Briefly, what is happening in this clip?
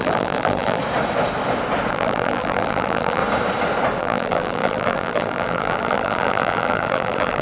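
Steam-hauled passenger train rumbling steadily across a steel girder railway bridge, with some clicking of wheels on the rails.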